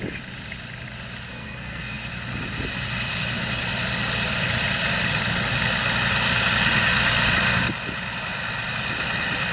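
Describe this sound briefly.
John Deere 7230R tractor's six-cylinder diesel engine running steadily under load while pulling a seed drill through the field, with a steady higher whine over the engine note. It grows gradually louder.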